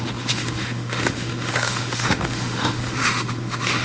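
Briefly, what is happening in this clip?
Pages of a paperback graphic novel being flipped and riffled by hand: faint, irregular paper rustles and soft flicks, over a low steady hum.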